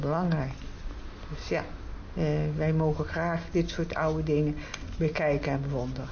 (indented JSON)
{
  "title": "geprek met Antoinette over de geluiden van de Stevenshof",
  "date": "2011-09-03 14:04:00",
  "description": "Antoinette praat over de molen en de geluiden van de Stevenshof\ntalk with inhabitant about the sounds of the Stevenshof",
  "latitude": "52.15",
  "longitude": "4.45",
  "altitude": "1",
  "timezone": "Europe/Amsterdam"
}